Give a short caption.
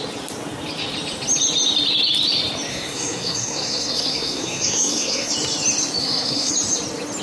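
Songbirds chirping and trilling without a break, several calls overlapping, over a faint steady background noise.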